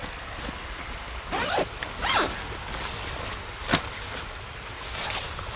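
Zipper on a fabric hammock carry bag pulled open in two long strokes about one and a half seconds in, followed by one sharp click about three and a half seconds in. A mountain stream flows steadily underneath.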